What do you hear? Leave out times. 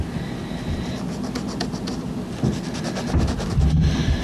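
Wax crayon rubbed back and forth on paper in quick scratchy strokes, colouring in a drawing.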